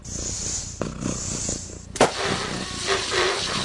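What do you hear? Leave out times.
Balloon being inflated.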